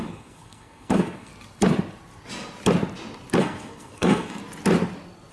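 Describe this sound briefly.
A kitchen knife chopping repeatedly through a large fish's head on a round wooden chopping block.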